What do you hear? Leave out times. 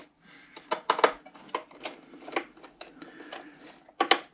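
Irregular sharp clicks and taps of a small precision screwdriver working a screw in an iMac's aluminium chassis.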